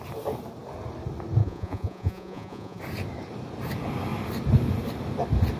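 A pony pulling and chewing hay from a haynet, with scattered crackling rustles and irregular dull low thumps.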